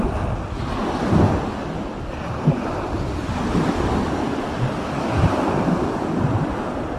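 Waves washing onto a beach, swelling and ebbing every couple of seconds, with wind buffeting the microphone.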